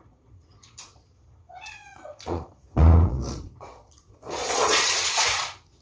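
Eating and table-handling noises: a sharp knock about two and a half seconds in, the loudest sound, then a rustling hiss lasting over a second. Shortly before the knock comes one brief, wavering meow from a cat.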